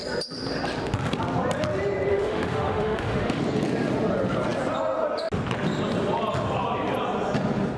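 Basketball game sounds in a gym: the ball bouncing on the hardwood, sharp knocks, a few short high sneaker squeaks, and players' indistinct voices echoing in the hall.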